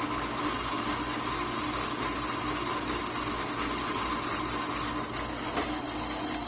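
Milling spindle of a 1998 Shoptask XMTC Gold lathe-mill combo running steadily, with a low hum and a steady whine, as its cutter bores into the top of a bronze casting. A single click comes about five and a half seconds in, as the spindle is lifted clear and the sound drops slightly.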